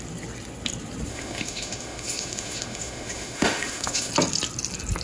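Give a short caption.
An egg frying in a glass skillet, sizzling with a steady crackle of small pops.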